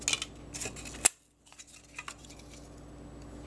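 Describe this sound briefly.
A utility knife blade scoring thick white board, drawn in repeated short scratchy strokes with a few sharp clicks in between.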